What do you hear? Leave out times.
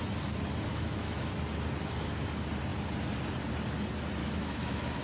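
Road traffic from trucks and cars in a queue of congested traffic: a steady low engine rumble.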